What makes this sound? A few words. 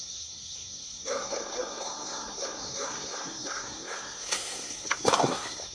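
dog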